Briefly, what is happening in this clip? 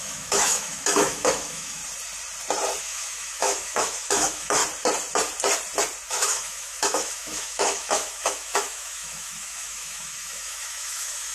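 Chopped onions frying in hot oil in a nonstick pan with a steady sizzle, as they sauté toward golden brown.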